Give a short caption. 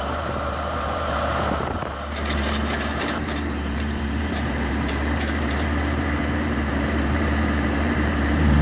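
Engine of a Case 660 trencher running steadily as its backhoe digs.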